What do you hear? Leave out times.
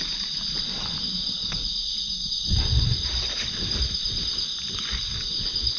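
Steady high insect chorus droning.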